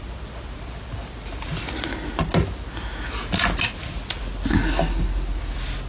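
Small craft tools being handled on a desk: a few sharp clicks and taps, two of them close together, then a brief rustle, as a glue bottle is set down and a fine pen taken up.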